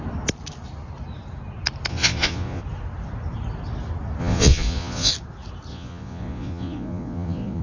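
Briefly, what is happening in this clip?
Copper-headed billet striking the edge of a rough jasper blank in percussion flintknapping, knocking off flakes.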